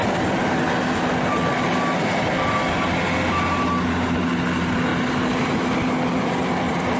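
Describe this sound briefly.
2015 Bobcat S590 skid steer loader's 66 hp turbo diesel running steadily as the machine drives on gravel. Its backup alarm beeps in short runs.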